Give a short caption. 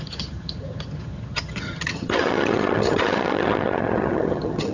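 Shotgun shots at clay targets.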